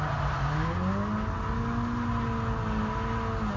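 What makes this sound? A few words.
drift car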